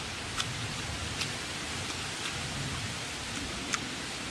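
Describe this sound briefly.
Steady rushing of a shallow rocky stream, an even hiss throughout.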